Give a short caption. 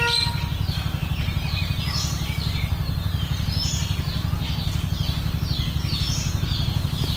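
Small birds chirping in tree foliage.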